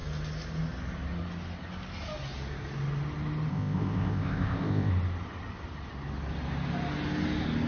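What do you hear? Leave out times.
Semi-truck diesel engine running as the tractor-trailer maneuvers.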